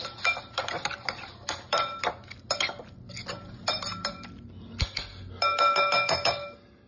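Metal spoon stirring a mix of ground chicken and fried egg in a glass bowl, clinking against the glass again and again with short ringing tones. A quick run of clinks comes about six seconds in.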